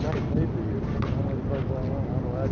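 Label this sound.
basketball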